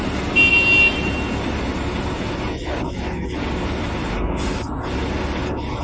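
Heavy truck's diesel engine running low and steady as the tractor-trailer creeps around a sharp hairpin turn. A brief vehicle horn toot sounds about half a second in.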